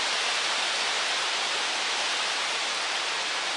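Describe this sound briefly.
Heavy rain falling steadily during a thunderstorm, picked up by a front-door security camera's microphone.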